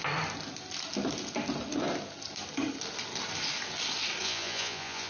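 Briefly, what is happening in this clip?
Egg and potato omelette mixture being poured into an oiled frying pan and sizzling in the hot oil, with a utensil repeatedly scraping and knocking against the bowl and pan.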